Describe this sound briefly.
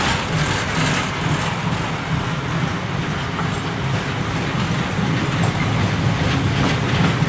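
A long freight train of bulk powder tank wagons rolling past: a steady rumble of wheels on rails.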